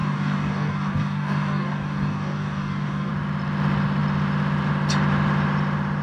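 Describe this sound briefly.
Diesel engine of a rough-terrain crane running steadily at idle, a faint even hum.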